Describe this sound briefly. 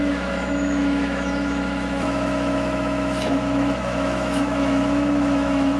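Hydraulic excavator's diesel engine running steadily under load as it digs, with a few knocks.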